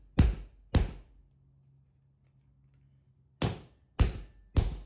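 Hammer striking a sacrificial bolt threaded into a steel drop-in concrete anchor, driving the anchor down into a drilled hole in a concrete floor. Sharp ringing blows about two a second: two, a pause of about two seconds, then three more.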